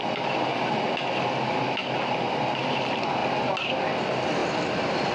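Thick stew sauce with jengkol beans bubbling and sizzling in a hot wok, a steady hiss. A metal spatula stirring it gives about half a dozen sharp clicks scattered through.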